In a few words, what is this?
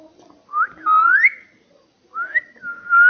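parakeet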